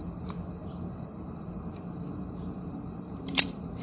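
Rock Island Armory 1911 pistol in .45 ACP being chambered: a faint click about half a second in, then a sharp metallic double click near the end as the slide is racked and snaps forward on a round. Crickets chirp steadily in the background.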